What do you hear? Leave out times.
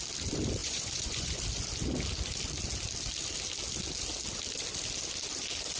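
Heavy rain falling on wet pavement: a steady hiss full of the patter of individual drops.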